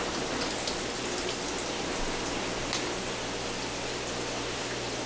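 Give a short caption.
Tap water running and splashing onto a king crab's shell in a stainless steel sink as the crab is rinsed, a steady spattering hiss.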